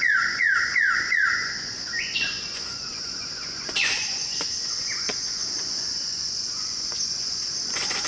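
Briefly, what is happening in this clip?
Steady high-pitched insect chorus from the forest, with bird calls over it.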